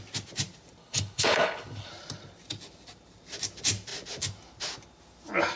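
Kitchen knife slicing rounds off a large raw sweet potato on a plastic cutting board. There are two louder cuts through to the board, one nearly one and a half seconds in and one near the end, with light taps and knocks between.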